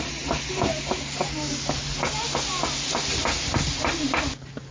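Chef's knife chopping carrots on a wooden cutting board: even knocks about three a second, stopping abruptly about four and a half seconds in.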